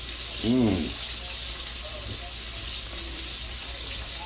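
Oil sizzling steadily in a skillet as food fries. About a second in, a man's short hum, rising and falling in pitch, is the loudest sound.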